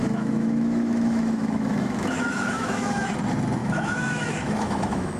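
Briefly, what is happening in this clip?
Japanese Type 90 and Type 74 main battle tanks driving on a dirt ground, their diesel engines running with rising and falling revs as they manoeuvre.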